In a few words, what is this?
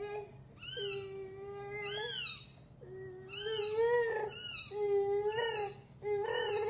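kitten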